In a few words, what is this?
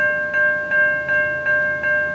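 crossing bell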